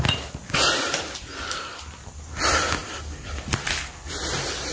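A person breathing close to the microphone: a few breaths about a second and a half apart, with a few sharp clicks in between.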